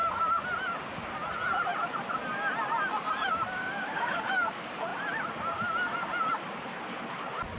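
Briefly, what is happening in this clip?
Breeding chorus of Ezo brown frogs (Rana pirica).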